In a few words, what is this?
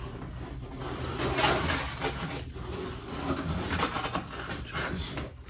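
cardboard packaging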